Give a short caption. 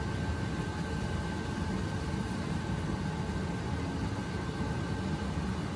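Cooking in a wok on the stove: a steady low rumble.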